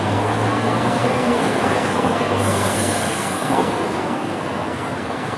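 Steady street traffic noise with the low hum of a heavy vehicle's engine, and a brief high hiss about two and a half seconds in.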